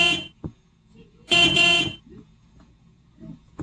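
Two short horn blasts, each about half a second long and about a second and a half apart, as loud as the nearby speech.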